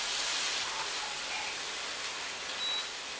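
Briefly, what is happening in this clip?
Corn and green capsicum strips sizzling in a pan while being stirred with a silicone spatula.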